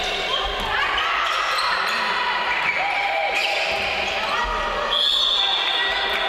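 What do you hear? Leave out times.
Indoor handball game sounds echoing in a large gym: the handball bouncing on the court, sports shoes squeaking on the floor, and players' voices.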